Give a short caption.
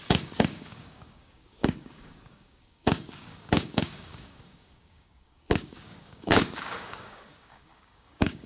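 Three 20 mm Blue Comet Hong Kong candles (roman candles) firing together.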